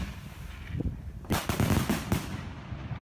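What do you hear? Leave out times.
Fireworks going off.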